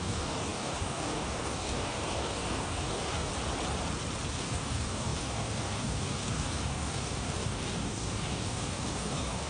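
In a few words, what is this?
river and rain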